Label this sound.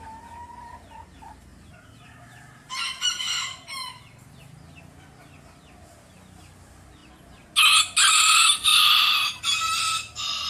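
rooster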